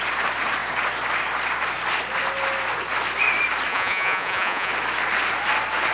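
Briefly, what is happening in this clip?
Audience applauding steadily for a long stretch, starting sharply and holding an even level.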